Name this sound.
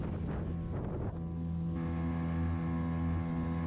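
outboard motor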